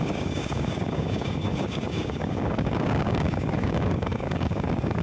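Wind buffeting the microphone on a moving motorbike, a loud steady rumble of rushing air and road noise.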